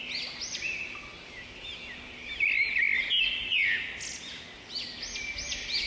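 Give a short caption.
Birdsong: dense, high chirps and trills from several birds.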